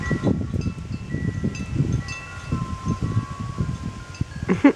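Wind chimes ringing with several clear sustained notes, over irregular low rumbling bumps of wind or handling on the microphone. A brief loud vocal-like sound cuts in near the end.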